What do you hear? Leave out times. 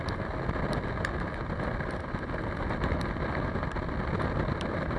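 Motorcycle riding in rain: steady wind and wet-tyre road noise with the engine running underneath. Raindrops tick sharply against the camera, most often in the first two-thirds and thinning out later.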